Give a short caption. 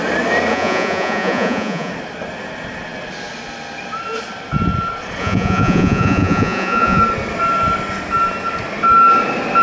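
Peterbilt 320 front-loader garbage truck's diesel engine revving up and down as it manoeuvres.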